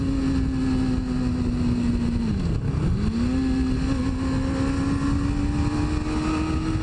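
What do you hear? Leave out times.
2002 Suzuki GSX-R 600's inline-four engine running under way, heard over heavy wind rush.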